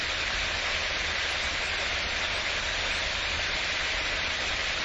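Steady, even hiss of background noise with a low hum underneath; no taps or other events stand out.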